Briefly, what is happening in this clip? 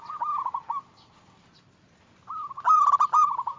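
Zebra dove (perkutut) cooing.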